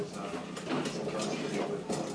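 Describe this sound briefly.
Plastic toddler push-walker toy rolling over a hardwood floor, its wheels and parts rattling and clattering, with a few sharp clicks now and then.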